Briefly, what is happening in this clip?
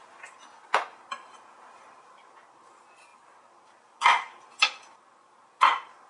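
Kitchen knife cutting pineapple on a wooden cutting board.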